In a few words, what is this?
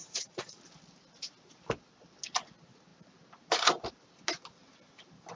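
card packaging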